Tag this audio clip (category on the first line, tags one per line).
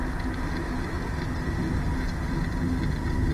Soundscapes > Nature
nature
weather-data
phenological-recording
modified-soundscape
alice-holt-forest
natural-soundscape
data-to-sound
field-recording
sound-installation
raspberry-pi
Dendrophone
artistic-intervention
soundscape